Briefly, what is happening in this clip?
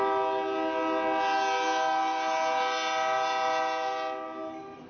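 Diesel freight locomotives rumbling past, with thin high squeals from steel wheels on the rails. After a quieter stretch, a locomotive air horn sounds a chord of several notes: two long blasts.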